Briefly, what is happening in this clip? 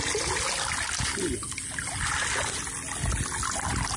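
A cast net being hauled out of the water by hand, water splashing and dripping from the mesh in two spells.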